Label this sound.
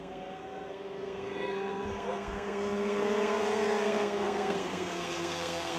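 race car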